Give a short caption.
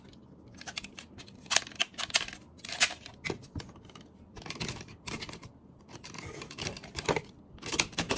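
Plastic clicks, snaps and short scrapes of a Sazer-X Magna Beet DX transforming robot toy being handled, its parts moved and clicked into place at irregular intervals.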